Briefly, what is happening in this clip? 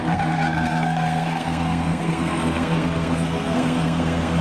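DTM touring cars' 2.0-litre turbocharged four-cylinder engines. First a steady drone at one pitch as the cars run down the pit lane.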